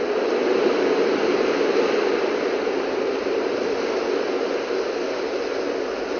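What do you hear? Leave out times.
Ocean surf washing steadily against rocks.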